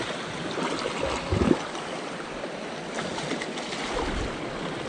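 Small sea waves washing and splashing against shoreline rocks, with a brief low bump about a second in.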